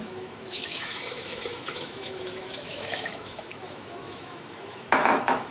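Milk poured from a bowl into a glass blender jar, a steady splashing pour as the jar fills. Near the end comes a brief loud clatter.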